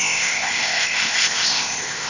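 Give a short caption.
Birds chirping and calling.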